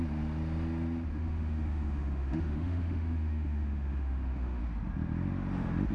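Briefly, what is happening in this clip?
Triumph Speed Triple RS three-cylinder engine through a Scorpion titanium exhaust while riding.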